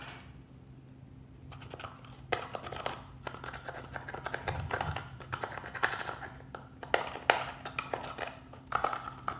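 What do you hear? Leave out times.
Hands squishing and stretching slime. Bursts of wet crackling and clicking come and go.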